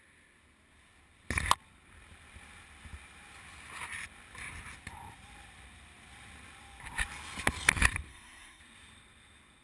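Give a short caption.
Wind rushing over a camera microphone in paraglider flight.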